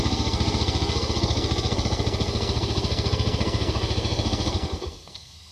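Suzuki DR650's single-cylinder engine idling, an even, rapid pulse that cuts off about five seconds in.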